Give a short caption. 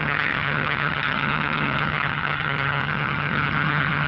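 Yamaha XVS1300A Midnight Star's V-twin running at low revs through a Vance & Hines Pro Pipe 2-into-1 exhaust, a steady low beat.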